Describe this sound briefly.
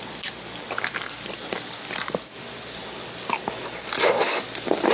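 Close-miked eating sounds: a person chewing and sipping egg soup from a bowl in irregular bursts.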